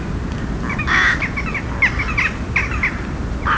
Vienna, Donaupark - Crows at Dusk (schuettelgrat)
Crows at dusk.
Vienna, Austria, 27 February 2011